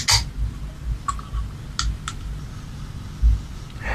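Aluminium can of Hell Strong Cola energy drink being opened and handled: two sharp clicks of the pull-tab just after the start, the second the loudest, then a few faint ticks as the can is lifted.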